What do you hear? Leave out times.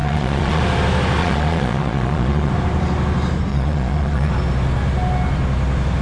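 Diesel railcar engine running steadily and low as the train moves slowly through the market, with people's voices underneath.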